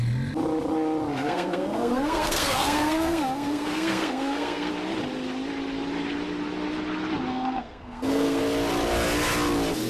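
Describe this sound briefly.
Several high-powered cars accelerating hard at full throttle, engine pitch climbing and dropping back at each gear change.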